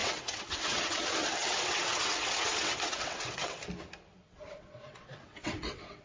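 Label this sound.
tissue paper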